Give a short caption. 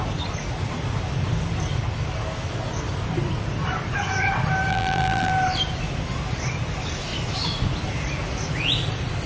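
Rooster crowing.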